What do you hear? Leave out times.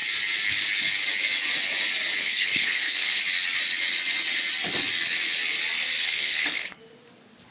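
Rear hub of a Fit Inman One BMX bike ratcheting as the wheel freewheels: a few faint clicks.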